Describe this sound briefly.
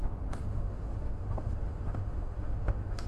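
Close-miked eating: a person chewing and crunching mouthfuls of rice and crispy fried fish bits eaten by hand, with many short crackles and clicks scattered throughout over a steady low hum.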